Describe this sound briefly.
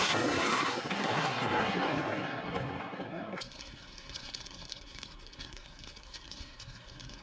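Close lightning thunder.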